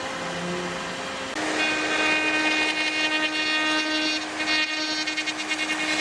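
Five-axis CNC router's spindle whining steadily as its bit carves a small wooden figure, with the hiss of the cut underneath. The whine steps slightly higher in pitch about one and a half seconds in.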